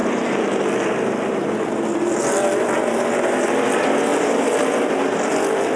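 Several NASCAR Cup cars' V8 engines running at a steady, moderate pace under caution, their overlapping engine notes blending into a continuous drone.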